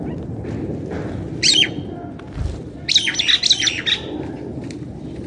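Birds calling: a short chirp cluster about one and a half seconds in, then a longer run of sharp, harsh chirps and squawks for about a second, over a steady low background noise.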